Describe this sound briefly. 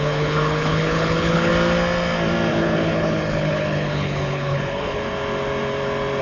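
Triumph Street Triple RS inline three-cylinder engine through its stock exhaust, heard onboard while riding. The revs rise and fall.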